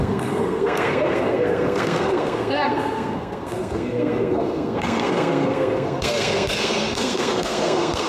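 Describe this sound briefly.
People talking in a gym hall, with scattered light clicks of a table tennis ball.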